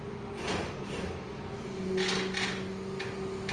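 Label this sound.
knocking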